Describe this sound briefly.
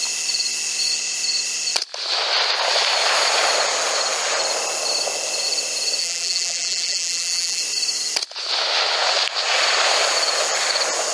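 Rifle shots fired at a coyote.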